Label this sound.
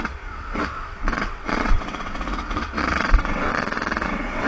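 dirt bike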